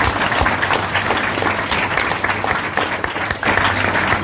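Audience applauding: a crowd clapping steadily, dipping briefly about three and a half seconds in before picking up again.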